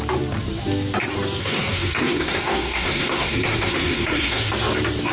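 Minced garlic sizzling in hot cooking oil in a nonstick frying pan while a spatula stirs it, its edge scraping and tapping the pan in quick, irregular ticks over a steady hiss.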